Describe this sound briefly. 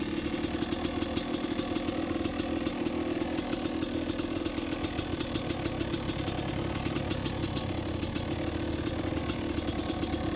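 Dirt bike engine idling steadily with a rapid even beat.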